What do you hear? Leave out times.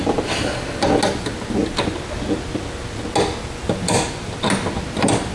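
Irregular small clicks, taps and knocks of hands and tools handling hoses, fittings and mounts in a Kawasaki JS550 jet ski's engine bay.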